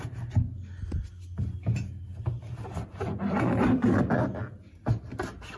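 Cloth rubbing and scrubbing along the rubber door gasket of a front-loading washing machine in irregular wiping strokes, with a few small knocks, to clear accumulated dust.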